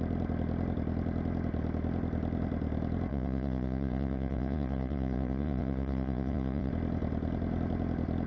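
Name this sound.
motorcycle exhaust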